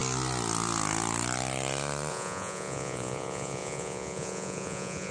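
Motorcycle engines running and revving at a dirt-track drag race, the pitch falling and rising, dipping sharply about two and a half seconds in, then holding steady.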